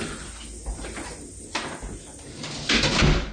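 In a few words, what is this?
door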